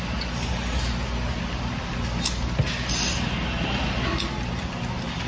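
Steady low machine hum of room ventilation. A short slurp near the start as meat is sucked off a pork bone, and a few faint clicks of tableware.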